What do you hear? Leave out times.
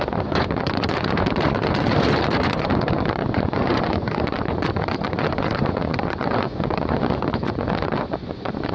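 Loud, fluctuating rush of wind buffeting the microphone of a moving vehicle, mixed with the vehicle's road noise.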